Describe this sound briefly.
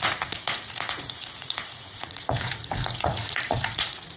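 Curry leaves, whole spices and small onions frying in hot oil in a nonstick pan, stirred with a wooden spatula.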